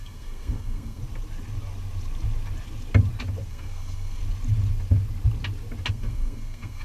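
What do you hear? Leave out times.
Steady low rumble aboard a center-console fishing boat at sea.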